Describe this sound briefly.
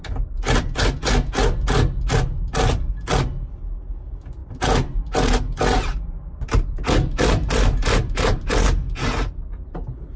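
Socket ratchet clicking in repeated short, rapid runs, stroke after stroke, as the 9/16-inch bolts holding the steering column under the dash are loosened.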